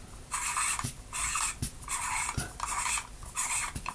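Fine, reverse-cut aluminium threads of a 1Zpresso JX hand grinder being unscrewed by hand, giving a string of faint, short scraping strokes with a few small ticks as the metal parts turn against each other.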